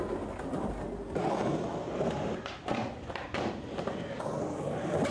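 Skateboard wheels rolling on concrete, with several sharp knocks of the board against the ground and ramp.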